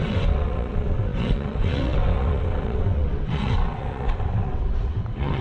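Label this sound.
car engine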